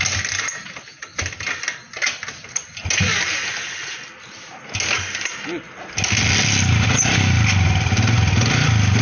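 Yamaha Vixion's fuel-injected single-cylinder four-stroke engine being started on its electric starter: several short, irregular cranking bursts, then the engine catches about six seconds in and runs steadily.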